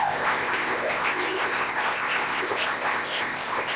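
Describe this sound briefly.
Audience applauding steadily throughout, with a few brief calls from the crowd.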